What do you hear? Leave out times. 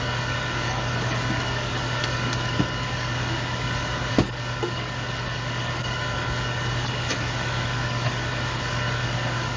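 Hydraulic rescue-tool power unit running steadily with a constant engine drone while the spreaders and cutters work on a crashed minivan's door, with a few sharp cracks of metal and glass giving way.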